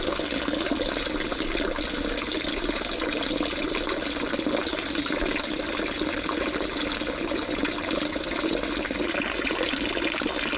rudolstadt, castle ascent, fountain
At another historical street fountain, that in former times may provided drinking water for passengers. The sound of the floating water.
soundmap d - topographic field recordings and social ambiences
Rudolstadt, Germany, 6 October 2011, ~16:00